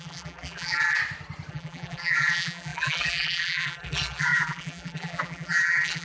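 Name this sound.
bird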